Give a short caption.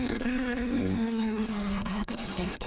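Sport motorcycle engine heard from the rider's helmet camera, its pitch rising and falling repeatedly as the bike accelerates through the gears and slows again.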